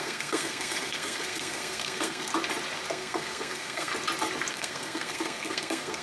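Sliced onions and cumin seeds sizzling in hot oil in a steel pan as they fry for a tadka, a steady hiss with frequent irregular crackles. A spoon stirs through them.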